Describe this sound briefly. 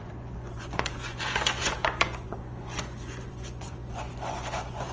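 Stiff, crinkled paper pages of a replica Necronomicon prop book being turned and handled.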